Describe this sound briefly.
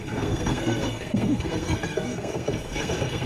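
Hooves of two horses clip-clopping on a packed snow track as they pull a sleigh, with the rumble and rattle of the moving sleigh.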